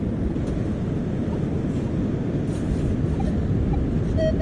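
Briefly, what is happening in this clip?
Strong wind buffeting the microphone on a surf beach.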